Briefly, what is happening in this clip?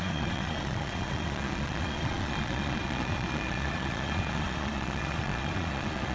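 Truck engine running steadily to power a boom truck's hydraulic knuckle-boom crane as it sets down a lumber bundle.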